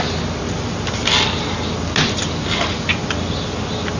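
Light clicks and taps of small parts handled on the open logic board of a MacBook Pro, with one sharp click about two seconds in, as the battery connector's cover is lifted off and the connector is prised up to disconnect the battery.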